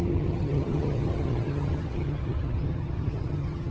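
Steady low hum of an idling diesel truck engine, unchanging in pitch throughout.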